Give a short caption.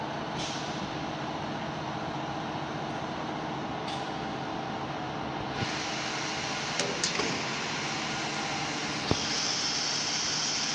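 Steady machinery drone of an ATC CNC router with an automatic board-feeding table at work.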